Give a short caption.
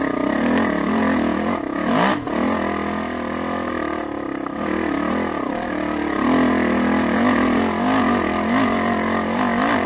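Suzuki Z400's four-stroke single-cylinder engine running under constantly changing throttle over a rough dirt trail, its pitch rising and falling as it revs up and backs off. A few sharp knocks from the machine hitting bumps stand out.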